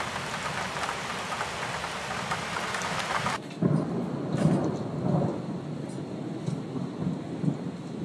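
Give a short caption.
Steady heavy rain falling during a thunderstorm.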